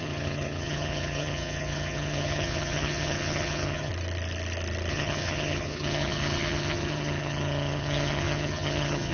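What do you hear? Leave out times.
Homemade electric scissors: a small DC motor running steadily, its crank disc working the scissor blades open and shut as paper is cut.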